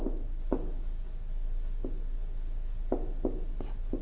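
Marker pen writing on a whiteboard: a string of short, separate strokes and taps as letters are drawn.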